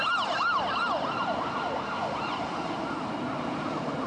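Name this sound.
siren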